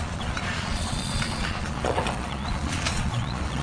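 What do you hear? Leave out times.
Bricklayers' steel trowels knocking and tapping on bricks and mortar.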